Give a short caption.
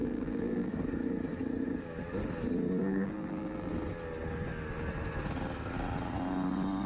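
Dirt bike engine running under way on a trail ride, its pitch dipping and rising several times as the throttle is rolled off and on.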